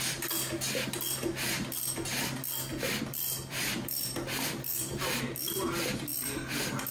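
Ratchet wrench clicking in a steady run of clicks, about three a second, as a Gen V 454 big-block Chevy is turned over by hand through a full revolution of the crankshaft.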